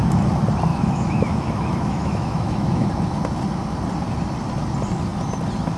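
Hoofbeats of a ridden horse moving over grass.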